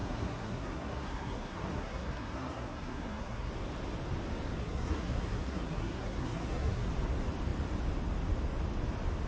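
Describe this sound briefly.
Ocean surf breaking on a rocky shoreline.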